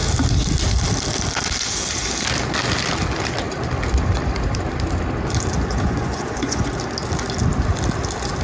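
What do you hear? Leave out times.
Kitchen cooking sounds: a metal spoon stirring liquid in a small electric cooking pot, with clinks and scrapes against the bowl.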